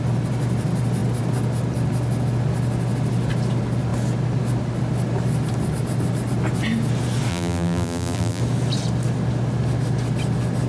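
Pencil scratching faintly on sketch paper in short strokes, over a steady low hum.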